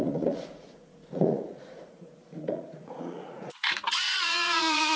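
A few short knocks and rustles of handling, then, near four seconds in, a Milwaukee cordless circular saw starts up and runs loud and steady, cutting through two stacked plywood sheets along a clamped straight edge. Its whine dips slightly in pitch as the blade takes the load.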